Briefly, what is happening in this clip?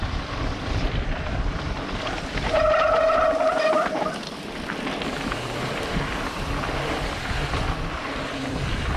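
Wind buffeting a helmet-mounted camera's microphone over the rumble and rattle of a mountain bike's tyres and frame on a rough dirt trail descent.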